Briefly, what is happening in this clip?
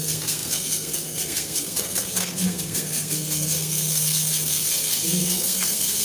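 Water from a hose pipe spraying onto a paved lane.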